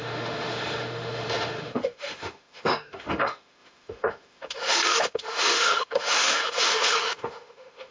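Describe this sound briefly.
Workshop tool work in sequence.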